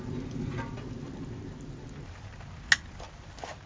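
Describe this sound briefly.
Metal clicks and clanks of a small stainless-steel wood stove's door being shut and latched.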